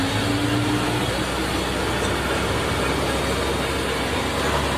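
Engine and road noise heard from inside a vehicle climbing a mountain road: a steady low drone under an even rush, with a faint tone rising in pitch in the first second or so.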